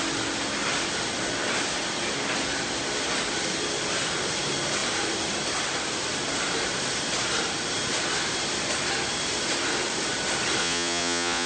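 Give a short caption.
Steady din of a tin can making line running: machines and conveyors hissing and rattling, with a stream of small clicks and a faint steady whine.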